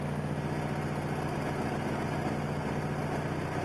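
18 hp Briggs & Stratton opposed-twin engine idling steadily, still cold just after starting.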